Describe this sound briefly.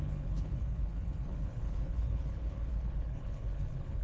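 Steady low drone of a heavy truck's diesel engine and tyre noise, heard from inside the cab while driving on a snowy highway.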